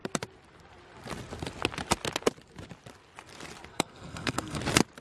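Footsteps on loose gravel and stones: an irregular run of crunches, bunched around one and a half seconds in and again near the end, the loudest step just before the end.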